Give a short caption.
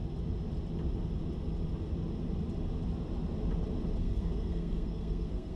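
Cabin noise of a Boeing 737-800 on the ground: a steady low rumble from its CFM56 engines at low thrust and the rolling gear, with a faint steady high whine over it.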